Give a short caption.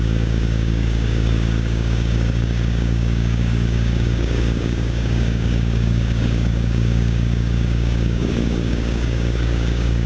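Light aircraft's four-cylinder Lycoming engine and propeller running steadily in flight, with rushing wind, heard from a camera mounted outside the fuselage of a 1955 Piper Pacer.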